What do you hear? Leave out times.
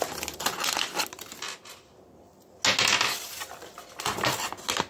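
Sheets of paper being folded and handled, rustling and crinkling in bursts with short pauses between them.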